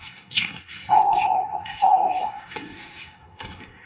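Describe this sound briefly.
Caged budgerigars and lovebirds chirping and chattering in short calls.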